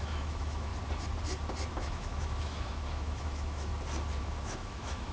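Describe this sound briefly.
Pencil scratching on paper in short, scattered strokes while drawing, over a steady low hum.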